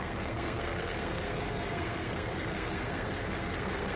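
Large multi-cylinder engine running steadily and loudly, with its rocker covers off and the valve gear exposed.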